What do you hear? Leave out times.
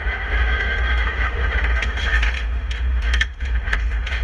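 BMW 318i (E30) rally car's four-cylinder engine working hard at speed on a gravel stage, heard inside the stripped cabin over a heavy low rumble, with many sharp ticks and clicks from gravel striking the car.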